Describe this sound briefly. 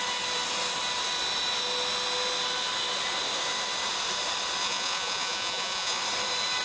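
Makita trim router starting up.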